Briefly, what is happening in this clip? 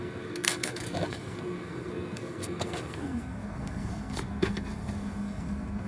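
Thick, doughy slime being pressed and stretched by hand, giving scattered soft crackles and sharp little pops.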